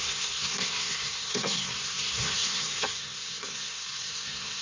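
Diced potatoes and carrots sizzling in hot oil in a stainless steel frying pan, stirred with a spoon that clicks and scrapes against the pan about five times. After about three and a half seconds the stirring stops and only the steady sizzle goes on.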